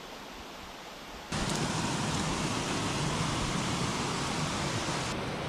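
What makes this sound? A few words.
waterfall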